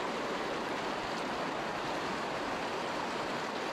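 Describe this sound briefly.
Fast, shallow river riffle rushing steadily over a stony bed: an even, unbroken rush of water.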